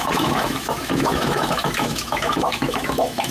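Vinegar pouring through a plastic funnel into a glass bottle of baking soda, splashing and fizzing with many small crackles as the bottle fills with foam.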